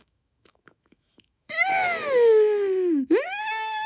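A woman's playful wordless wail: a high note sliding steadily down for about a second and a half, then a quick rise into a high held note near the end.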